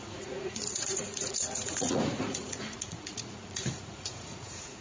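Irregular plastic clicks and snaps as a metal pick pries the clipped-on button panel off a Portronics Breeze II Bluetooth speaker's casing, with the loudest crackle about two seconds in.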